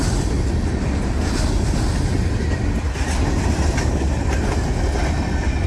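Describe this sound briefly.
A Norfolk Southern freight train of trash cars rolling past.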